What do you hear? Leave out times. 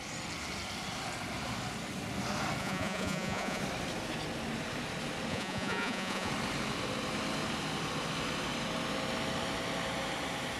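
Articulated city bus engines and passing road traffic on a wet street.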